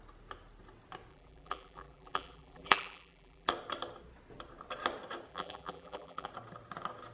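Metal Allen key clicking in a clamp bolt as the bolt is turned by hand, one sharp click about every half second, the bolts being done up evenly on the end cap clamps. From about three and a half seconds in, the clicking becomes denser, mixed with handling clatter and rustle.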